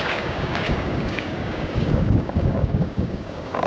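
Wind buffeting the camera microphone, a rough noisy rush with uneven low rumbles.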